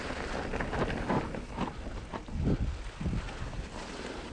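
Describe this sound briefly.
Wind buffeting the microphone of a camera on a mountain bike riding down a dirt and leaf-litter woodland trail. The tyres roll over the ground and the bike gives frequent short knocks and rattles over bumps.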